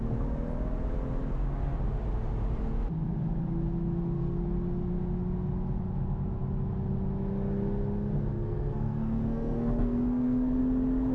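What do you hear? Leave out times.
BMW M2's turbocharged straight-six heard from inside the cabin at track pace, its pitch climbing under throttle and dropping sharply at each quick dual-clutch upshift, several times over.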